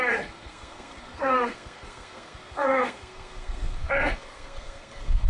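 A man's strained grunts of effort, one with each landmine-press rep: four short groans falling in pitch, about a second and a half apart. A low, heavy thud follows near the end.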